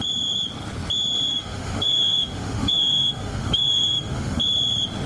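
A whistle blown in short, evenly spaced blasts, about one a second, all on the same high pitch: the stroke-pacing whistle of a Khmer ngo longboat crew during paddling practice.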